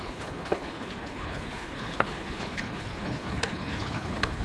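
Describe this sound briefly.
Steady wind on the microphone and water washing against the rock breakwall, with scattered light sharp clicks and taps through it.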